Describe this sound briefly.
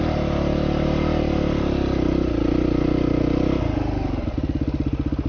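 Single-cylinder dual-sport motorcycle engine running steadily.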